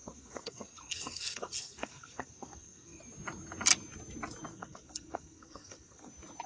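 A rooster pecking corn off a wooden board: faint, irregular taps, with one sharper tap about three and a half seconds in, and a few soft clucks.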